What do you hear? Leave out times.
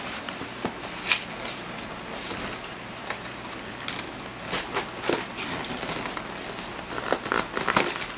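Family-size Lucky Charms cereal box being folded and creased by hand.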